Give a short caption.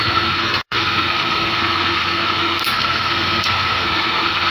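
Click-type torque wrench tightening cylinder head bolts on an aluminium cylinder head.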